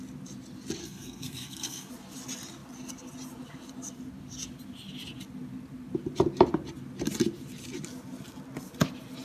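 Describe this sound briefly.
Gloved hands handling a cylindrical cardboard puzzle tube and its lids: soft rubbing and scraping of paperboard.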